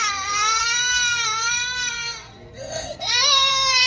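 A three-year-old girl crying: one long, drawn-out cry that breaks off about two and a half seconds in, then, after a brief pause, a new cry starting just after three seconds.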